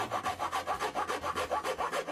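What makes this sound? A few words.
file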